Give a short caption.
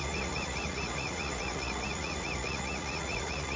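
Steady machine hum and whir of running laboratory chromatography equipment, with a faint high-pitched whine and an even, fast pulsing in the background.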